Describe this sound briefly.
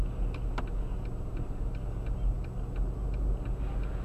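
A car's engine running with road noise.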